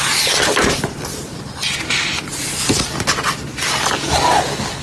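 Paper pages of a picture book swishing and rustling as they are turned by hand, a few soft swishes with the loudest in the first second.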